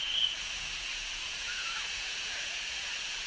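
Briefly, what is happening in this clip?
Steady rushing and splashing of water over a cascading river waterfall, with faint voices of people in the water.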